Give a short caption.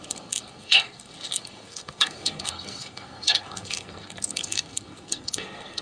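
Dishes and cooking utensils being handled: irregular sharp clinks and knocks.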